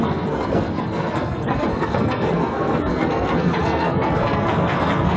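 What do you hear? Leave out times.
Ship's anchor chain running out uncontrolled over the windlass, a loud continuous clattering rattle.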